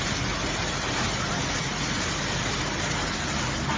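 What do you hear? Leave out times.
Steady mechanical din of a running chocolate packing line and its factory hall: a low hum under an even clatter-and-hiss of the conveyors and wrapping mechanism.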